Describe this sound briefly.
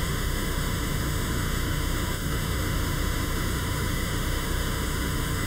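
Steady electrical mains hum with faint hiss from the open microphone and sound system, unchanging throughout.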